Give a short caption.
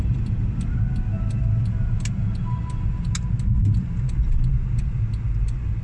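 Steady low rumble of a car's engine and tyres heard from inside the cabin while driving, with a faint regular ticking over it.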